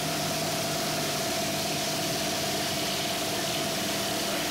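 Steady mechanical hum with a constant high whine over heavy hiss, the running noise carried on a Super 8 sound film's soundtrack.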